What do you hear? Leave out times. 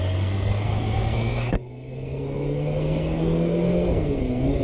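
Kawasaki Ninja ZX-6R 636's inline-four engine pulling away under throttle.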